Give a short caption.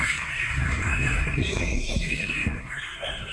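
Several caged white-rumped shamas singing at once, their loud warbling and whistled phrases overlapping without a break, over a steady low background rumble.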